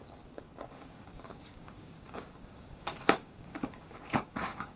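Small cardboard shipping box handled and opened by hand: faint scattered rustles and clicks, with a louder cluster of cardboard crunching about three seconds in and another burst a second later.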